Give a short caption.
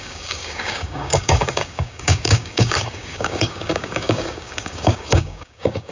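Large knife cutting and chopping through a grass carp's flesh and bones on a wooden board: an irregular series of sharp cracks, clicks and knocks.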